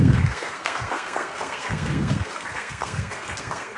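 Audience applauding, loudest at the very start and tapering slightly toward the end.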